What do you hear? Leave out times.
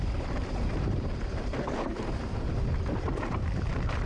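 Wind buffeting the microphone on a mountain bike ridden fast down a dirt trail, with the bike rattling and clattering over the rough ground throughout.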